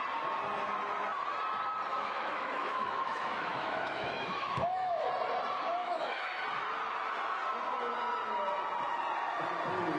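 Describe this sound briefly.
Live sound of a women's college basketball game: the ball bouncing on the hardwood court under a busy mix of players' and spectators' voices in the gym.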